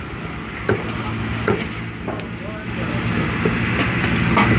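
A cleaver chopping fish on a wooden block: a sharp chop about a second in, another shortly after, and one more near the end. A low engine hum builds up in the background over the last couple of seconds.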